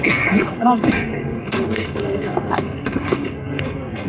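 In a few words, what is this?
ladle on pot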